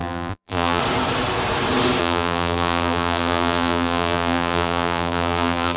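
Steady factory machinery noise with a steady low hum running through it. The sound drops out completely for a moment just before half a second in, then resumes unchanged.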